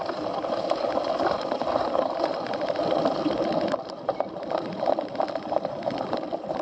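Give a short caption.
Cyclocross bike being raced off-road, heard from its rider's onboard camera.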